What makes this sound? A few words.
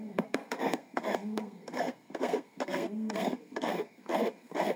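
file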